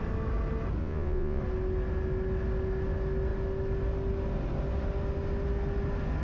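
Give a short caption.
Supercharged 6.2-litre LT4 V8 of a Chevrolet Camaro ZL1 1LE, heard from inside the cabin at full throttle.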